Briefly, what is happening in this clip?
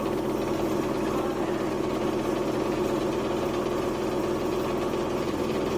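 Small electric home candyfloss machine running, its motor spinning the heated head as it spins sugar into floss, a steady hum.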